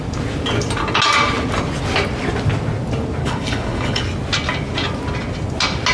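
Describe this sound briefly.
Metal exhaust parts clinking and tapping irregularly as gloved hands fit the new muffler's pipe and a new gasket together at the exhaust flange joint.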